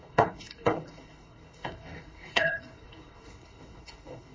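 Wooden spoon stirring a thick sauce in a glass bowl, knocking against the glass a few times; the last knock, about two and a half seconds in, leaves a brief glassy ring.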